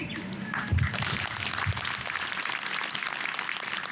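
Audience applauding: scattered hand claps that thicken into steady clapping after about a second, with a single low thump about a second in.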